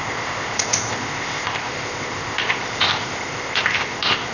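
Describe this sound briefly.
Small wrench working a glow plug in a diesel cylinder head: a scattering of light, irregular metallic clicks and taps as the tool is fitted and turned.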